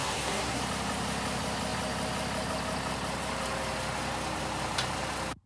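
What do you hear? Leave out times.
Scania 111 truck's straight-six diesel engine idling steadily.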